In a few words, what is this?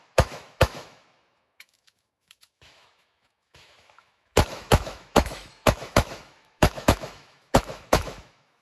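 pistol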